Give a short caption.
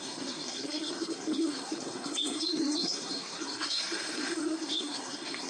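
Meadow bunting singing.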